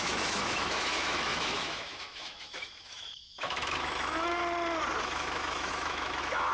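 Tractor engine idling with a steady low chugging. It drops away about two seconds in and comes back abruptly a second later, with short rising and falling pitched sounds at the start and again around four seconds in.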